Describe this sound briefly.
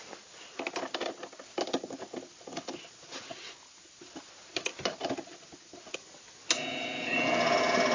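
Belt sander running with a steel washer held against the belt to grind a flat on its edge.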